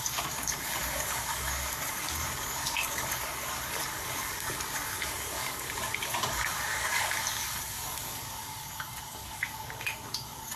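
Corn tortilla frying in a shallow layer of oil in a small nonstick pan, lightly on each side: a steady sizzle with scattered pops and clicks.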